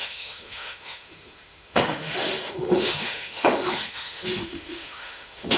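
Thin plastic bag crinkling and rustling as it is peeled off a ball of fufu, with three sharp knocks against a ceramic plate spread through the middle and end.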